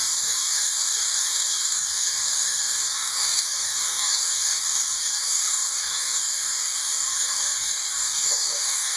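Tap switched on about a third of half a second in, then water running steadily into a sink with an even hiss.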